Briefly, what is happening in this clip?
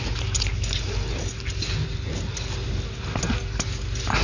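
Bangles clinking in small, irregular ticks on the wrist of a hand milking a cow's teat, over a low steady rumble.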